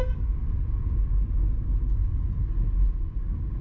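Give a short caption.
Car driving, a steady low rumble of engine and road noise.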